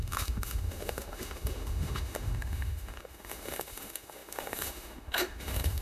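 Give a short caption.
Footsteps crunching over dry pine needles and twigs on a forest floor, with many small snaps and crackles of breaking twigs.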